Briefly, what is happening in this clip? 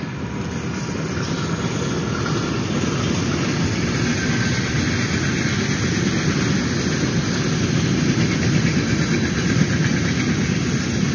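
Long freight train of container and grain wagons, hauled by an electric locomotive, rolling past.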